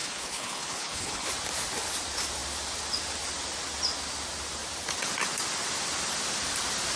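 Forest ambience: a steady hiss with a few faint, short high chirps. A quick run of four or five sharp clicks comes about four and a half seconds in.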